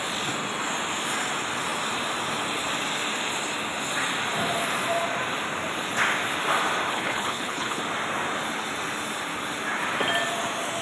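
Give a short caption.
Oxy-fuel gas cutting torch hissing steadily as its oxygen jet cuts through an iron billet, with a few short crackles.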